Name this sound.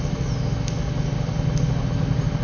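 chipmunk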